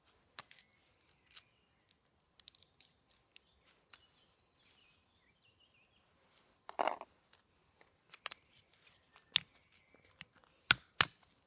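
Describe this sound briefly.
Walnuts being cracked open: many sharp, irregular cracks and snaps of shell breaking.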